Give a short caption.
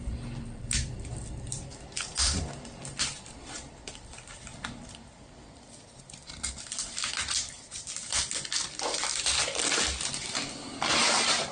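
Sharp clicks and scrapes as a knife cuts into the thin plastic casing around a dense wheat ration bar.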